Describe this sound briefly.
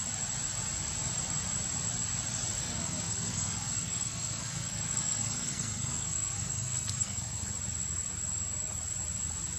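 Steady outdoor background noise: a low rumble and hiss, with a constant high, thin whine over it.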